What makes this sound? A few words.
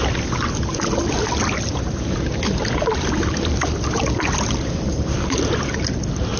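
goose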